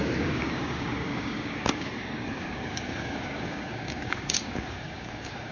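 A road vehicle passing and fading away, its tyre and engine noise dying down with a slightly falling pitch. A few light clicks of footsteps on gravel.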